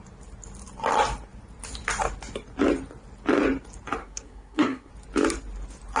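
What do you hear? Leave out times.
Close-miked chewing of chalk.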